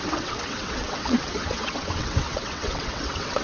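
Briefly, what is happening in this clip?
Small rocky mountain stream running over stones, a steady rush of water, with a few dull low thumps.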